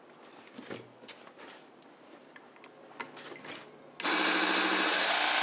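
Mini belt sander with a small 12–24 V DC motor switched on, running with no load. A few faint handling clicks come first. The motor and sanding belt start suddenly about four seconds in and get louder about a second later.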